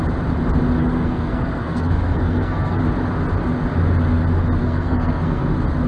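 Steady road noise heard inside a moving car on a freeway: tyres rolling on the pavement with a low engine drone and hum.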